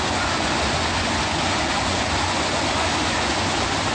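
Muddy floodwater of a swollen river rushing and churning over and past a road, a steady loud rush of water.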